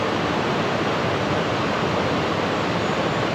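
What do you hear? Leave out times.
Steady rushing noise of water, even and unbroken.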